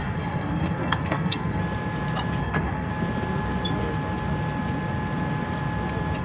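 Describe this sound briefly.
Steady airliner cabin noise inside a Boeing 787: a low hum with a few high, steady whining tones on top.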